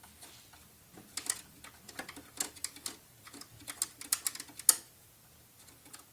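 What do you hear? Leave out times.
Irregular small clicks and metal taps from a hand working at the old graphics card's mounting bracket inside a 2008 Mac Pro tower, with a few sharper clicks standing out, over a low steady hum.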